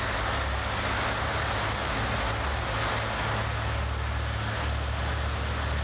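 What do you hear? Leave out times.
Main battle tanks driving at speed: a steady, loud low engine drone with a rushing noise of tracks and movement over it.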